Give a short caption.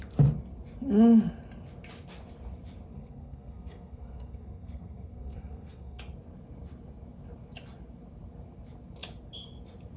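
Mukbang eating sounds of a person eating trifle with a spoon.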